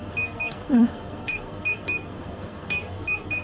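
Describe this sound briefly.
Plasma beauty machine beeping as its energy output is test-fired: one short beep.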